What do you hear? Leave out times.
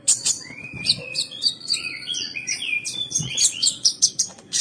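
Sunbird (kolibri ninja) singing.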